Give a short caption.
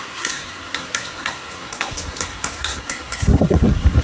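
Chopsticks and spoons clicking against porcelain bowls and plates as people eat.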